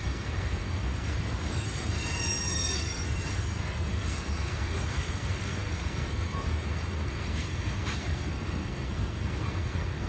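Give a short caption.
Train rolling past with a steady low rumble, its wheels squealing.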